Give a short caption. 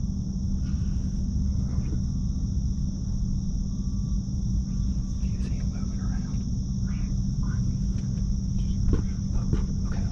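A steady, high-pitched chorus of insects, with a few faint knocks and rustles.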